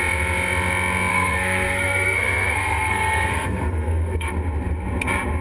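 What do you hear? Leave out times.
Race car engine heard loud from inside the stripped cockpit, pulling hard through the gears.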